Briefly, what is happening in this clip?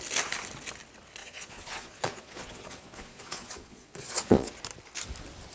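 Dry dead leaves and papery stem sheaths of a Syngonium crinkling and snapping as they are pulled off by hand, with the foliage rustling. Irregular crackles throughout.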